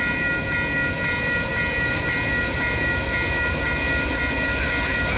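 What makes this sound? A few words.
crossing bell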